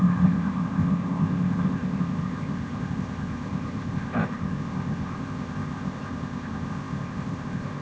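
A steady low background hum, with a few faint knocks, the loudest near the end.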